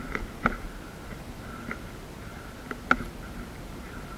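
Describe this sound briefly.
Scattered light knocks, clicks and scrapes of gloved hands, boots and gear against a crumbling brick wall top as a person clambers along it; five or six sharp clicks.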